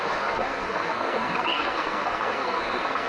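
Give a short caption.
Mountain stream flowing, a soft, steady rush of water over rocks.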